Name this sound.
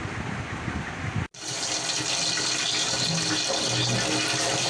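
frying oil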